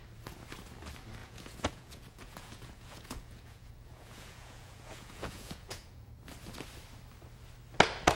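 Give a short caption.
Thuds and slaps of bodies and feet on a training mat during a jiu-jitsu self-defence demonstration, with shuffling between them.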